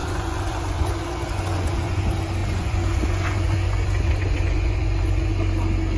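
Jeep Wrangler's engine idling as it creeps forward towing a pop-up camper: a steady low rumble with a faint steady hum above it.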